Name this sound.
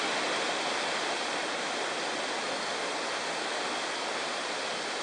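ambience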